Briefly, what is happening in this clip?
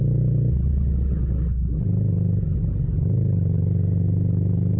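Yamaha MT-07's 689 cc parallel-twin engine heard from the rider's seat while riding in traffic.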